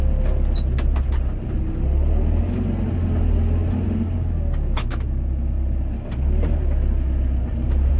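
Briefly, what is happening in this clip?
Doosan DX55 mini excavator's diesel engine running under load, heard from the cab, its low drone swelling and easing as the hydraulics work the arm and bucket through soil. Scattered clicks and knocks run through it.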